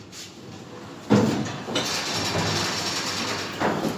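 Hydraulic single-die paper plate press working: a sudden clunk a little over a second in, then a steady mechanical noise, and another clunk just before the end.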